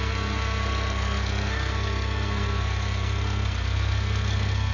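A 1992 Talbot Express camper van's 2-litre petrol engine idling steadily, growing slightly louder about three and a half seconds in.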